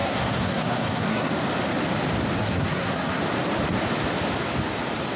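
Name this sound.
ocean waves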